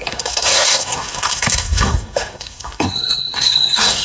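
Scattered light clicks and knocks of keys and a flat door being handled, with a faint thin high tone for about a second from about three seconds in.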